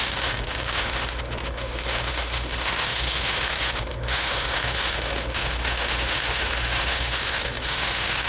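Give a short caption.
Pink tissue paper crinkling and rustling on and off as it is folded over and wrapped around a small package by hand.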